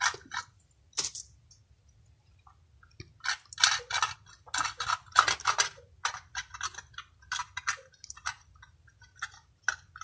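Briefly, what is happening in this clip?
A cat eating soft food from a small cup: faint wet lapping and chewing smacks, coming in bunches of quick clicks with short pauses between.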